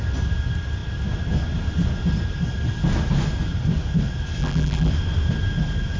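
Manchester Metrolink tram heard from inside the passenger cabin, running with a steady low rumble and a faint steady whine.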